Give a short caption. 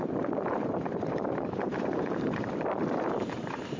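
Bicycle tyres rolling over a gravel path: a dense, irregular crunching clatter of small knocks that swells and eases as the ride goes on.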